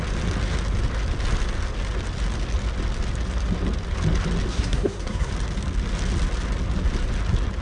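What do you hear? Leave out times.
Torrential rain on the roof of a car, heard from inside the cabin, with a deep rumble of thunder running under it. The windscreen wipers and the engine run underneath.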